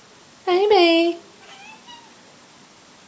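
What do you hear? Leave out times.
A long-haired white cat meowing.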